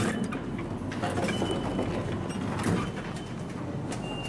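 Hinged plastic flap of a vending machine's pick-up bin pushed open and a cardboard snack box taken out, giving a few sharp knocks and clatter over steady loud background noise.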